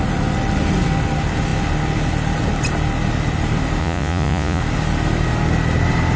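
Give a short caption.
Motorcycle engine running steadily while riding, with tyre noise on a wet road.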